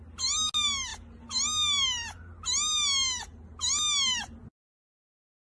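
Very young kitten meowing: five high-pitched mews about a second apart, each rising and then falling in pitch.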